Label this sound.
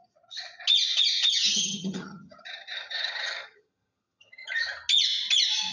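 parrot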